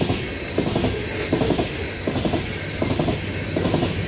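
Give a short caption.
Coal train's steel hopper cars rolling past close by: a steady low rumble with a rhythmic clickety-clack as the wheels pass over the rail joints.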